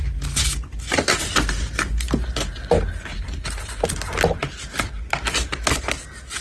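Australian polymer banknotes and cash-binder pockets being handled while the money is counted: irregular rustling and crinkling with many small clicks and taps.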